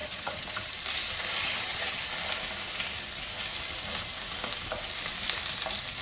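Butter melting and sizzling in a hot pan: a steady crackling hiss that grows a little louder about a second in.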